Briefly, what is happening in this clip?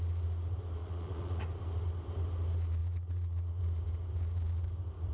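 Dash 8 Q400 turboprop's six-bladed propellers and Pratt & Whitney PW150A engines droning steadily, heard inside the cabin as a loud low hum with airflow noise over it.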